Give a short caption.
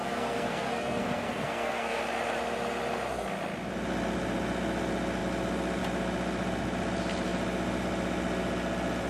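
Engine of a Rhin-O-Tuff ride-on concrete power trowel running as it finishes wet concrete.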